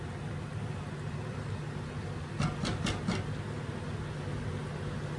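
A spatula knocked four times in quick succession against a stainless steel saucepan of cheese sauce, about halfway through, over a steady low hum.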